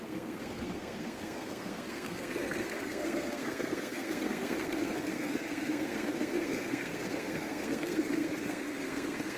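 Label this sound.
stream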